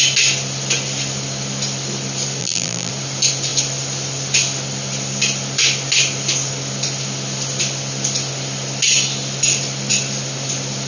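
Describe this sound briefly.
Metal tongs clinking and scraping against a wok while potato omelette is turned in it: irregular sharp clanks.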